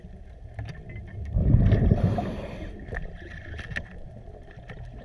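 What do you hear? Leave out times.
Underwater diver breathing.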